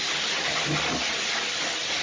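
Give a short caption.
Hose-type high-velocity pet dryer blowing a loud, steady rush of air through its nozzle over a damp dog coat, during the first blow-dry after a bath.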